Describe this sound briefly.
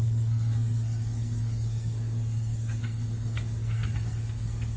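Cessna 182R light aircraft flying overhead.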